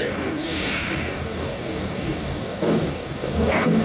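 A steady hiss over a low rumble, with two heavy footsteps thudding on a wooden floor about two and a half and three and a half seconds in.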